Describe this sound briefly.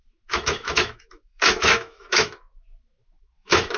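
Clover 810S manual portable typewriter with a Hangul keyboard being typed on: its typebars strike the platen in quick, irregular runs of keystrokes, with a few brief pauses.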